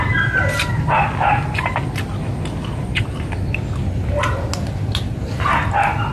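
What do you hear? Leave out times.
A dog barking and yipping in short bouts.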